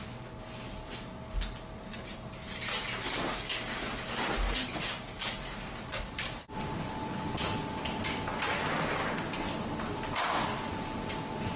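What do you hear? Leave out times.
Rustling, jingling and clattering of belongings being handled.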